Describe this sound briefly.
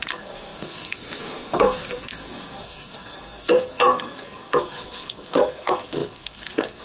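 A wooden spoon stirring cherry filling in a stainless steel pot, scraping and knocking irregularly against the pot.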